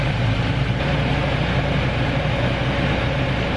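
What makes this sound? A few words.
truck engine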